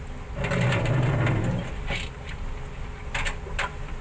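Hands rubbing soaked black glutinous rice in a plastic bowl, the grains rasping against the plastic, heaviest about a second in. Two sharp clicks of the bowl being handled a little over three seconds in.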